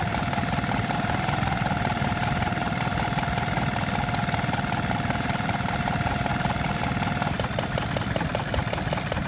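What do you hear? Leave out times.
Small vintage stationary engines running steadily on bottled propane gas. The first runs with a steady high tone over its beat.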